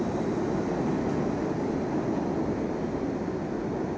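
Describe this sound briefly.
New York City subway train pulling away along the platform track, its running and wheel-on-rail noise slowly fading as it moves off.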